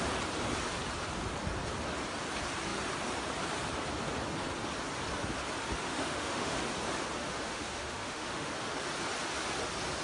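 Strong wind blowing steadily over a rough lake, with waves washing against floating pontoons and wind buffeting the microphone as a low rumble.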